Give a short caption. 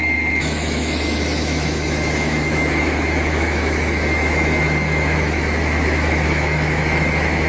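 Truck-mounted borewell drilling rig running, its engine and machinery making a loud, steady drone with a steady high whine over it.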